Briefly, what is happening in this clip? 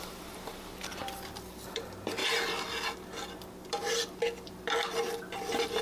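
A spoon scraping thick gravy out of a skillet and into an enamel roasting pan, with metal rubbing and clinking against the pans.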